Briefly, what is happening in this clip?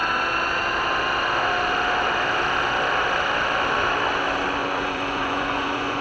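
500-size radio-controlled helicopter, a T-Rex 500 clone, under power: a steady whine from the electric motor and gears with the whir of the spinning rotor blades, its pitch wandering as it lifts off and flies low.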